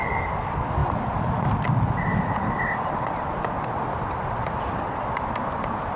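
Referee's whistle blown twice: a steady blast of about a second at the start and a shorter one about two seconds in. Scattered sharp clicks and knocks follow, over a steady background hiss.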